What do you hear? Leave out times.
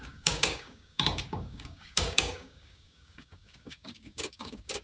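A half-inch click-type torque wrench ratcheting and clicking as wheel lug nuts are tightened to 95 foot-pounds in a star pattern.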